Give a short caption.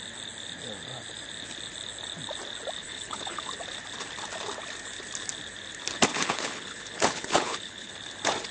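Steady night chorus of frogs with high, pulsing trilling calls.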